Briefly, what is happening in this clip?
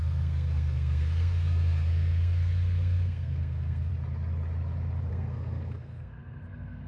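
1989 Dodge half-ton pickup's engine pulling away from a stop as its rebuilt automatic transmission upshifts: three shifts, taking off in first gear as it should.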